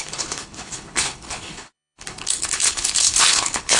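Foil trading-card pack being torn open by hand and its wrapper crinkled. The rustling stops briefly about two seconds in, then comes back denser and louder, loudest near the end.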